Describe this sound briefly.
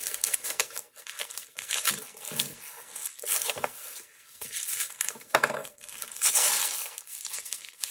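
Plastic sleeves of an A2 presentation folder crinkling and rustling in uneven bursts as a large diamond-painting canvas is pushed into one.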